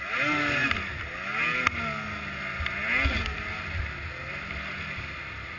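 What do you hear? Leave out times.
Race snowmobile's two-stroke engine at full race pace, its pitch rising and falling again and again as the throttle is opened and closed through the course, with wind rushing over the helmet-camera microphone.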